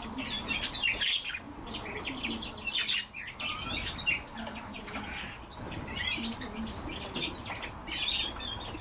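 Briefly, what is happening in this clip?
Many cage birds, among them a common starling and Eurasian bullfinches, chirping and calling in quick, overlapping notes.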